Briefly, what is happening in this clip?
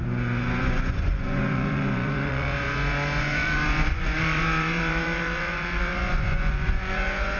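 Spec Miata race car's four-cylinder engine heard from inside the cockpit at racing speed.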